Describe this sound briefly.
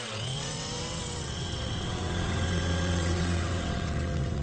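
A handheld petrol cutter revving up and down several times while clearing gorse.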